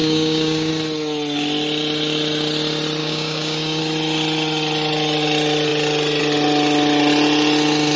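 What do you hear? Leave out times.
A small engine running steadily at constant speed, the test noise measured at 78 dB over the recycled-rubber noise wall.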